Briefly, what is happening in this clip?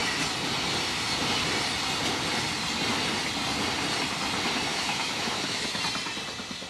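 Freight trains passing at speed.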